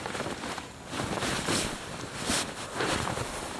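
Nylon stuff sack rustling and swishing as it is worked down over a rolled, strapped Zempire Monstamat self-inflating mattress, in uneven strokes with several louder swishes in the second half.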